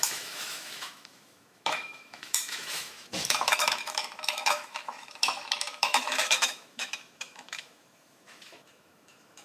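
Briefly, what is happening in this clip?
Matcha latte being made at a kitchen counter: glass and utensils clinking and tapping again and again, with liquid poured into a glass. A faint low hum runs under the first two thirds.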